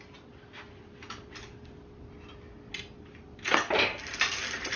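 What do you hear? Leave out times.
Cut bicycle chain being pulled off the sprockets and derailleur. Its steel links click a few times.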